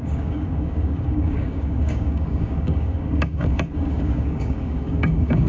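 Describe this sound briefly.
City bus driving along the road, heard from inside near the front: a steady low rumble of the engine and running gear, with scattered clicks and rattles from the bus interior.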